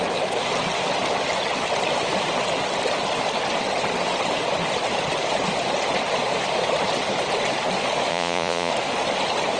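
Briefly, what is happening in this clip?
Shallow snowmelt creek running over rocks: a steady, unbroken rush of flowing water.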